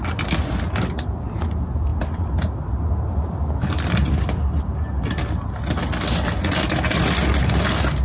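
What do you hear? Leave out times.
A plastic freezer bag holding loose steel needle roller bearings being handled and moved about, giving a run of small, irregular clicks and rustles.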